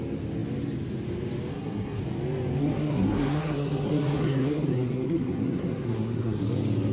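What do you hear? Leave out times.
Several dirt-track sport mod race cars' V8 engines running hard around the oval, the pitch rising and falling as they accelerate and lift.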